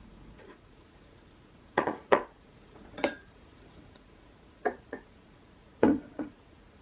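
Tableware being set down and handled on a table: a series of sharp knocks and clinks of ceramic and glass bowls and wooden utensils, mostly in close pairs. The loudest come about two seconds in and about six seconds in.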